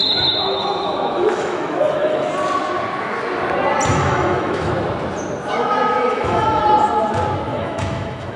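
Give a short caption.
Basketball bouncing on a hardwood court during play, with many short sharp impacts, echoing in a large sports hall. Voices of players and onlookers carry on throughout.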